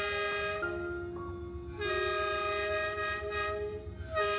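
Diesel locomotive's horn sounding in long blasts, its pitch stepping between several notes. The blasts are loudest about two seconds in and again near the end.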